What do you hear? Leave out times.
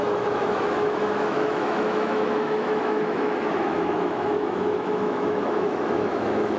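Electric trains at a station. First an EN76 Elf electric multiple unit moves past with a steady whine and clicking wheels.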